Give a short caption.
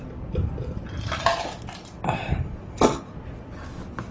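Irregular light clinks and knocks, like tableware being handled.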